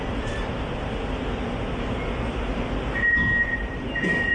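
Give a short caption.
Door chime of a Hyundai Rotem metro car.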